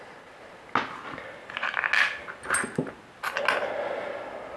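Small metallic clicks and scrapes from a Yale six-pin half cylinder lock and tools being handled as disassembly begins. A single sharp click comes nearly a second in, with the loudest clicks about two seconds in.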